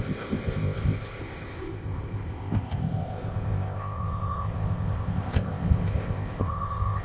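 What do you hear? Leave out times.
Farm machinery engines running with heavy rumbling noise.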